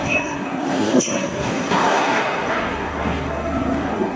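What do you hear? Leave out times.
Hydraulic CNC press brake (Mantech W67K-80/2500) running through a bend cycle, its upper beam coming down onto a steel bracket held in the die.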